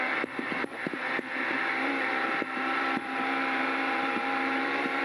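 Peugeot 208 Rally Cup's engine heard from inside the cabin, pulling hard at steady revs along a gravel straight. A few short knocks sound in the first three seconds.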